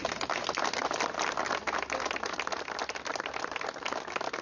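Crowd of guests applauding the bride's "yes" in a civil marriage ceremony: many hands clapping, starting suddenly and thinning out toward the end.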